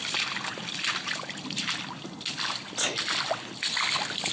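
Footsteps in rubber boots splashing through shallow standing water: a run of irregular splashing steps that grow louder in the second half.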